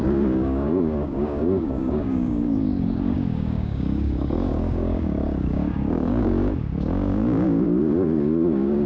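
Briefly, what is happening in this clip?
Onboard sound of a Yamaha YZ450F four-stroke motocross bike ridden hard around a dirt track: the engine revs up and down again and again as the rider opens the throttle, shifts and rolls off.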